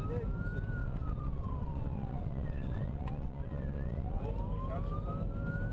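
Fire engine's wail siren, its pitch sliding slowly up and down, one rise and fall every few seconds, over the loud low rumble of the engine and road noise.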